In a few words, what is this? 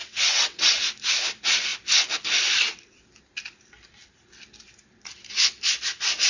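sandpaper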